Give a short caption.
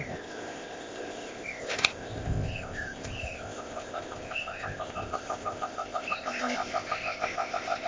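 Southern yellow-billed hornbills calling.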